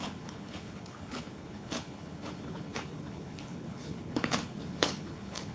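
Chewing a mouthful of spicy Thai squid salad: wet mouth clicks and crunches about two a second, with a louder cluster of crunches about four and a half seconds in and another just after five seconds.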